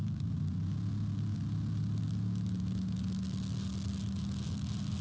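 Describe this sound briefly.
Police patrol car driving flat out at over 100 mph: a steady drone of engine, road and wind noise.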